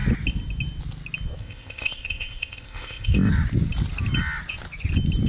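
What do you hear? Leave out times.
Nili-Ravi water buffalo grazing close by, tearing and chewing grass in three short bouts, with a high, on-and-off chirping in the background.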